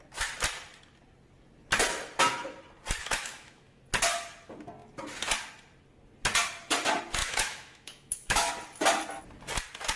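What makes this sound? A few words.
toy gun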